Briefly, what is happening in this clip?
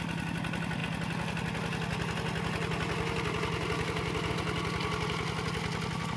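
Kubota RT120 walking tractor's single-cylinder diesel engine running steadily with rapid even firing beats while it pulls a levelling board through paddy mud.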